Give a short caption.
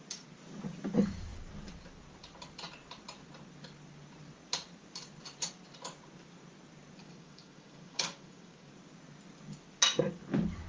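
Scattered small clicks, taps and knocks of hands and tools working on an outboard motor's wiring and electrical parts.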